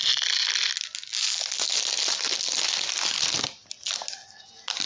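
Packaging crinkling as it is handled, a dense continuous crackle that stops abruptly about three and a half seconds in, followed by a few scattered clicks and rustles.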